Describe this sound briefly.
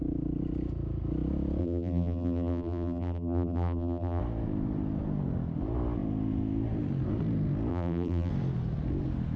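A 450 cc motocross bike's engine, heard from on board, revving up and falling back again and again as the throttle is opened and closed around the track.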